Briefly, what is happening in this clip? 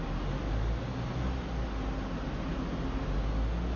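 Taiwan Railway DR1000-series diesel multiple unit's engines running with a steady low hum.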